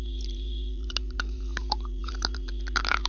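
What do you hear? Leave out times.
Close-miked crunching and chewing as a hard, chalky white piece is bitten and chewed, with many sharp crunches.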